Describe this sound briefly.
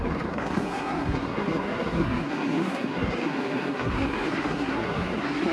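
Tata 2518 truck's diesel engine running steadily at idle.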